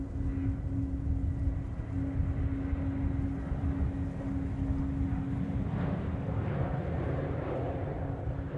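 Distant jet engines of an Airbus A340-500, its four Rolls-Royce Trent 500s, running as the airliner moves along the runway. A steady low rumble carries a held hum, and a louder rush of jet noise builds from about six seconds in.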